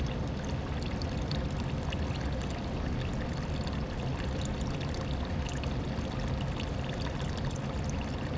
Lithuania, Utena, near the dam
some waterstream falling down near the dams waterfall roaring